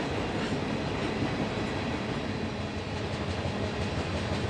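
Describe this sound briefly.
A long freight train's cars rolling past at speed: a steady rumble of wheels on rail.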